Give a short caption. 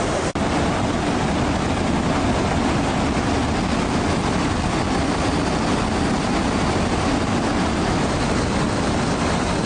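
Steady rushing jet noise of fighter jets in flight, an even, continuous roar of engine and airflow.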